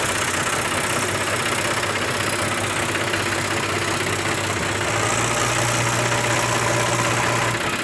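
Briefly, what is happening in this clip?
JCB 3DX backhoe loader's diesel engine running steadily.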